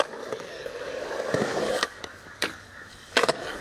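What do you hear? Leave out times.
Skateboard wheels rolling over concrete with a continuous rumble, broken by a dozen or so sharp, irregular clacks of the board.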